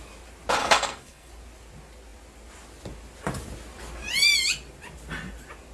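Newborn husky puppy giving one high, wavering squeal a little past the middle while being rubbed with a towel. Two short noisy bursts come about half a second in and near the end.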